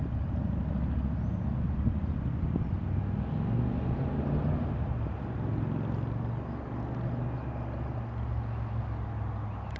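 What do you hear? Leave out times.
Cessna 172R Skyhawk's four-cylinder Lycoming piston engine and propeller droning in the climb after takeoff.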